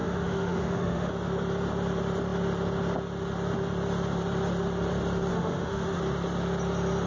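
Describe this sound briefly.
Motorcycle engine running at a steady cruise, heard from on board with road noise.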